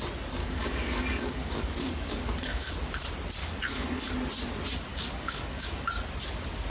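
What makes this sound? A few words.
safety razor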